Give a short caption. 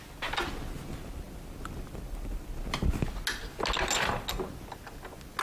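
Small metal clicks, taps and scrapes as a thin annealed steel spring clip is bent and pressed by hand against the jaws of a cast-iron bench vise.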